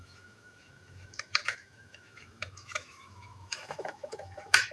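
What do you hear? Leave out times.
Small plastic model-train parts clicking and tapping as they are handled, pulled apart and set down, in irregular clusters of sharp clicks.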